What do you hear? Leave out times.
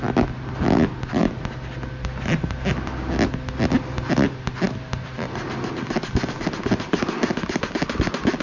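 A wooden stick scraping and rubbing over a freshly laid patch on a rubber fat-bike inner tube, pressing the patch down so it bonds.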